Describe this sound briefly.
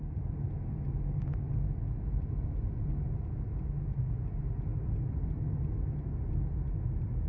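Car driving on the road: a steady low rumble of engine and tyre noise.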